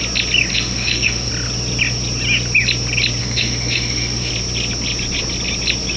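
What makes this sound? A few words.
bird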